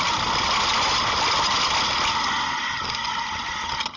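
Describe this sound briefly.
Mountain bike rolling fast down a dirt and gravel trail, heard from a camera mounted on the bike.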